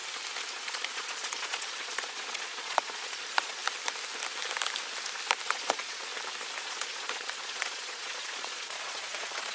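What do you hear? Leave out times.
Steady rain pattering on a surface, with scattered sharp drops.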